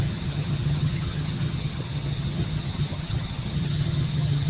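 Steady outdoor ambience: a low rumble under an even high-pitched hiss, with no single clear source standing out.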